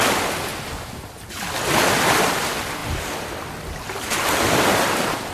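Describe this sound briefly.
Sea waves washing onto a sandy beach.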